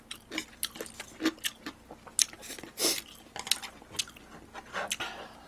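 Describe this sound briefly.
Close-miked eating sounds from a person eating yukgaejang (spicy beef soup) and side dishes: chewing and smacking as many small wet clicks.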